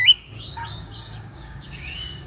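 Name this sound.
thrush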